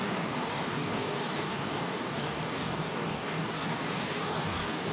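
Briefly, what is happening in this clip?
Heavy rain on a car, heard from inside the cabin, mixed with tyres running through standing floodwater: a steady rushing hiss.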